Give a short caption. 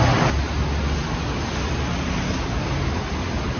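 Urban road traffic.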